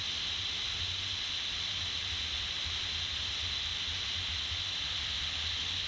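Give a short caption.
A Nissan Z sports car running at speed on track, heard from a camera mounted on its hood: a steady rush of wind and road noise over a low rumble, with no clear rise or fall in engine pitch.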